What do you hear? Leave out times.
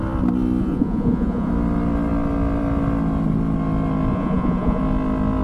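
A 2019 Yamaha R3's 321 cc parallel-twin engine riding under way. Its pitch climbs.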